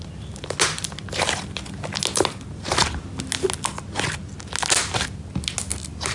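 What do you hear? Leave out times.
Layered pink icing and clear slime being poked, folded and stretched by hand, making irregular sticky clicks and crackles.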